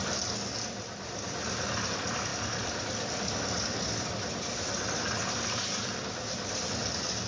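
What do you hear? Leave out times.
Engine-driven drum concrete mixer running steadily while mixing concrete.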